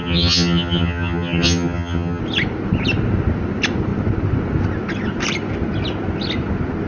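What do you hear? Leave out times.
Budgerigar chirping and warbling in short, scattered chirps and clicks.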